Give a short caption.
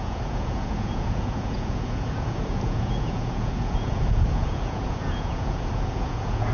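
Steady low outdoor rumble.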